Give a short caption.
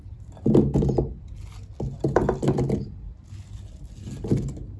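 Diced apple pieces tumbling out of a glass bowl onto the dough in a baking tin, pushed along by a utensil scraping the bowl. They come in a few bursts.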